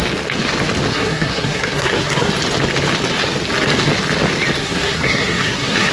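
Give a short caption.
Bicycle tyres rolling over a gravel path: a steady crunching hiss with fine crackles throughout.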